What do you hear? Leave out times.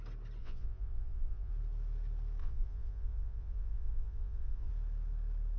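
Engine of an old four-wheel-drive heard from inside the cab, running as it drives slowly over rough dirt, with the body and loose gear rattling and knocking.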